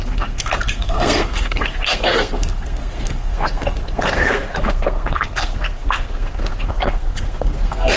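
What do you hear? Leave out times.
Close-miked mouth sounds of eating soft, fatty braised pork intestinal fat: wet chewing and biting, with many short, irregular smacks and sucks.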